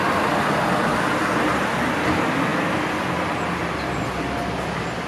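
Steady street traffic noise: a continuous hum of cars on the road below.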